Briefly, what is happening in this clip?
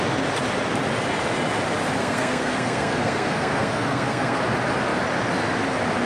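Steady, even background din of a large glass-roofed shopping mall atrium, a hiss-like wash of distant crowd and ventilation noise with no distinct voices or events.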